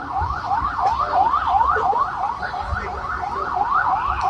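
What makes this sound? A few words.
siren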